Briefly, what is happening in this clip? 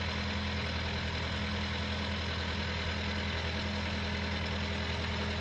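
John Deere four-cylinder diesel engine of an Elgin Pelican street sweeper idling steadily.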